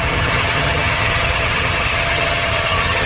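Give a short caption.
Hino 500 truck's diesel engine running steadily to power the truck-mounted knuckle-boom crane, with a hydraulic whine that rises and falls in pitch as the boom is folded down.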